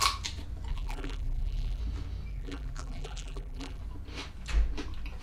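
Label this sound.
chewing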